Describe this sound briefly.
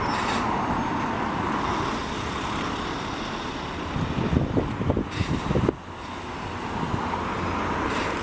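Single-deck bus engine running and its tyres hissing on the road as it pulls slowly round a turn close by.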